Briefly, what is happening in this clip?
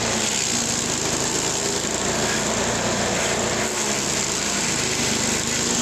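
LASKI F500H stump grinder's engine running under load while its toothed cutting wheel grinds into an ash stump, a steady dense grinding noise.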